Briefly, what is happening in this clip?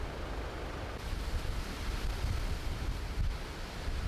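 Strong wind blowing, a loud, steady rushing hiss that rises and falls.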